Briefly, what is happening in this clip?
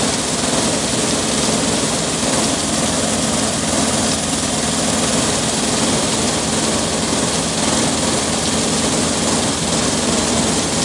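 Home-made soil screener at work: stones and topsoil pour onto a sloping steel mesh screen and rattle down it as it separates 10 to 40 mm stones from the soil. An engine runs steadily underneath.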